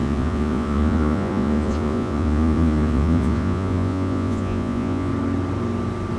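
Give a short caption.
Steady mechanical hum with several held tones, like a motor-driven machine running.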